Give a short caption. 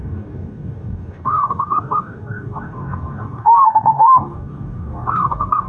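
Zebra dove (perkutut) cooing.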